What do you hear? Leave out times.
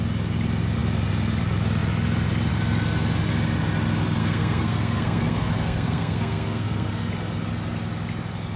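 Riding lawn mower's engine running steadily with its cutting deck going, a low engine drone under a wash of whirring and grass noise.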